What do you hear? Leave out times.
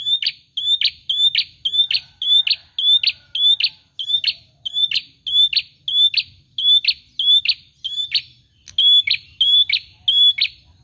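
A caged prenjak, a small rufous-capped tailorbird, calling in sharp, high chip notes. It starts in short groups of two or three notes with pauses.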